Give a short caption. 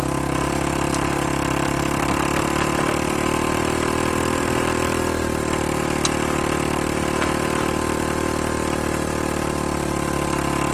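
Engine of the vehicle towing the sled running at a steady cruising speed.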